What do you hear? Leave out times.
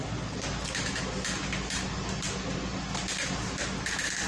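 Hands handling the drum units inside a colour laser printer: scattered light plastic clicks and knocks.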